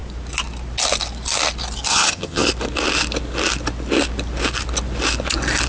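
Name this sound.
chip chewing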